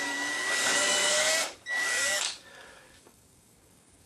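Cordless drill boring into a small wooden frame piece in two bursts: a run of about a second and a half, then a short half-second burst. The motor's whine rises in pitch as it speeds up.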